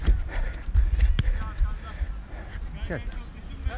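Footfalls and thumps of a player running on artificial turf, picked up by a body-worn camera's microphone as a low, uneven rumble. There is one sharp knock about one and a half seconds in, and distant shouts from other players.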